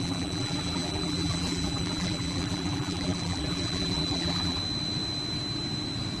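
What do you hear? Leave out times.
Pea cracker food extruder running steadily: a constant machine drone with a steady high-pitched whine over it.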